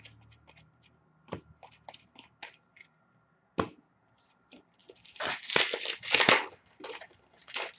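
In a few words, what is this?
card pack wrapper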